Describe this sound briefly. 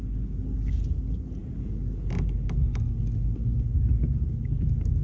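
Low, steady rumble of handling noise on a kayak-mounted camera, with scattered light clicks from the spinning rod and reel being worked.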